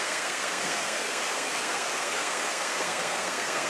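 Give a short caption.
Waterfall pouring into a churning plunge pool: a steady, full rushing of water.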